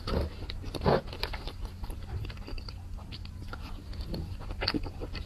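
Close-up eating sounds of someone chewing soft layered cream cake with sauce: wet mouth clicks and smacks at an uneven pace, with a louder noise about half a second in. A low steady hum runs underneath.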